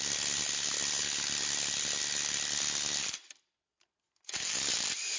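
Impact wrench running on a long M14 x 1.5 bolt, drawing a new crank pulley (harmonic balancer) onto the crankshaft of a GM 3.5 L LX5 V6. It runs steadily for about three seconds, stops, then gives one short burst of under a second near the end.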